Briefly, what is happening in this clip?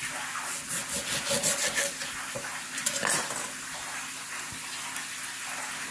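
Kitchen knife cutting a lime into wedges on a wooden cutting board: soft cuts and taps.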